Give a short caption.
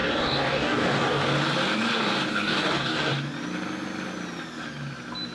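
Countertop blender running at high speed, grinding frozen pineapple chunks with pineapple juice and vanilla ice cream.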